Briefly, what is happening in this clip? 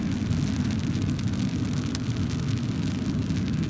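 Wood fire burning in a stove: a steady low rush with scattered small crackles and pops throughout, and one sharper pop late on.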